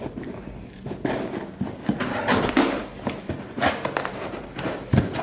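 Cardboard parcel being handled on a kitchen countertop: irregular scraping, sliding and knocks of the box against the counter, with rustling of cardboard.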